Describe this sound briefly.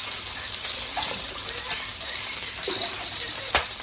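Big wok of rapeseed oil and fish pieces, just topped up with water, bubbling and sizzling steadily.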